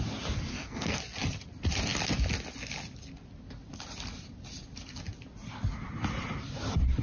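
Clear plastic shrink wrap being torn off a cardboard box and crinkled in the hand, loudest in two crackly spells about one and two seconds in, then fainter rustling. A short soft thump near the end.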